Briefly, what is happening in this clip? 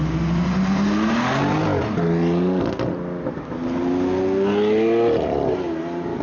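BMW M4 F82's twin-turbo inline-six accelerating hard in several separate runs. The engine pitch climbs and drops back at each upshift.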